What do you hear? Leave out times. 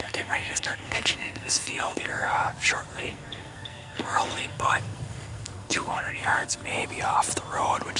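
A man whispering, soft and breathy, with short pauses between phrases.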